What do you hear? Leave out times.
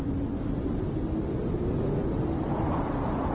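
Blizzard wind blowing steadily.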